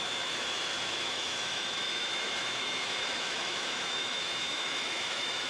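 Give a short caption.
Boeing 737-200's Pratt & Whitney JT8D turbofan engines running on the ramp with a loud jet roar.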